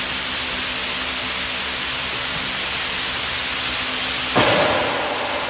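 Steady rushing of a wall-mounted electric fan with a low hum; about four seconds in, a single sharp clank with a short metallic ring that dies away within a second.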